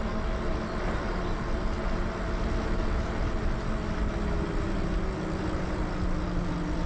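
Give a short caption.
Electric bike motor whining steadily while riding at speed, its pitch rising and falling gently with speed, over low wind rumble on the microphone.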